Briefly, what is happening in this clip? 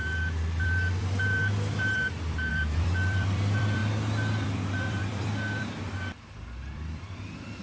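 XCMG motor grader's diesel engine working.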